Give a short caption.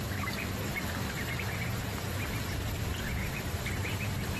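Ducks quacking: short calls scattered throughout.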